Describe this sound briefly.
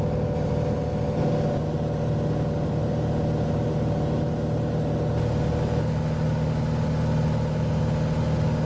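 Light aircraft's piston engine and propeller heard from inside the cabin in cruise: a steady drone with no change in power, its tone shifting slightly a few times.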